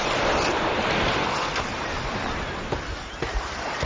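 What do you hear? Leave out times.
Surf and wind on a beach.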